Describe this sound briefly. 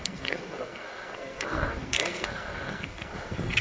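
Scattered light clicks and knocks of boots and stones on rocky scree, faint over quiet mountain air.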